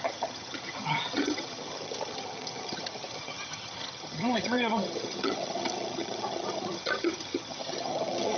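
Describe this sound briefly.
Chrome dog dish hubcap being pressed and knocked by hand onto a steel wheel rim: irregular sharp metallic knocks.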